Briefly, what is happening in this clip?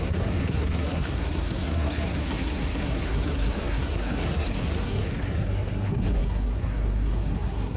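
Hyundai Porter truck's 2.5-litre four-cylinder diesel engine idling with a steady low rumble. A few sharp clicks or knocks stand out.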